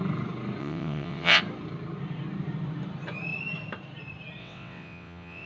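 Low rumble of a vehicle engine that fades out about two and a half seconds in, with one sharp click about a second in. A thin, high, wavering whistling tone runs through the second half.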